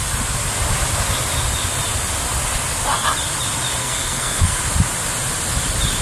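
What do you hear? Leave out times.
Outdoor ambience: a steady hiss, uneven low wind rumble on the microphone with a couple of bumps just past the midpoint, and a few faint high chirps.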